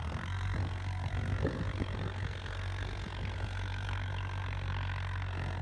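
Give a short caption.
ATV engine running: a steady low engine note throughout.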